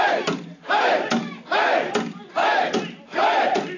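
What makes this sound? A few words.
crowd shouting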